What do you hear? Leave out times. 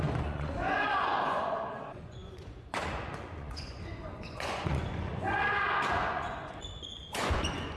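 Badminton doubles rallies: repeated sharp racket hits on the shuttlecock and players' feet thudding on the wooden gym floor. Players' voices call out between and during the rallies, in a large hall.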